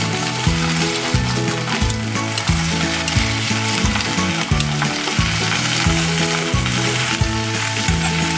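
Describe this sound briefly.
Bacon sizzling steadily in a hot nonstick frying pan with no oil added, the bacon frying in its own rendering fat. Metal tongs now and then move and turn the slices, with a few light clicks against the pan.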